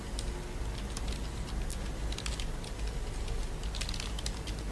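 Computer keyboard typing: irregular key clicks over a steady low hum.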